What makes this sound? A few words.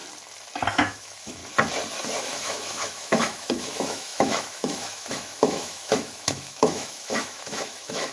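stirring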